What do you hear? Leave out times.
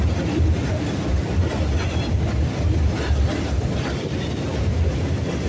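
Electric local train running over a steel truss bridge, heard from the open side of the coach: a steady, loud rumble of wheels on the rails.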